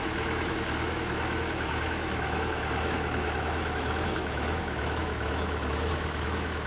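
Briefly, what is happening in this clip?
Kubota DC-93 Extra rice combine harvester's diesel engine running at a steady speed as the tracked machine is driven slowly.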